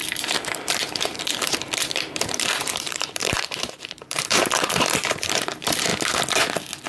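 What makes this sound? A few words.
booster pack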